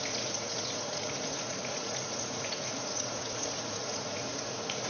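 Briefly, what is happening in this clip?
Flour-dredged chicken pieces shallow-frying in hot oil in a pan, a steady sizzle.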